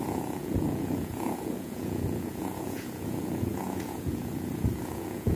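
Cat purring faintly and steadily while nursing kittens.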